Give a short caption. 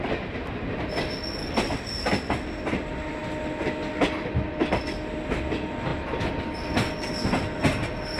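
Passenger trains rolling side by side at low speed: a steady rumble of wheels on rail, with frequent sharp clicks over rail joints and high wheel squeals that come and go.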